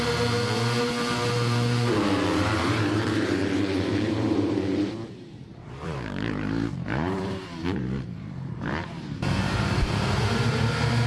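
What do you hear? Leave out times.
Several Yamaha four-stroke motocross bikes revving on a starting gate.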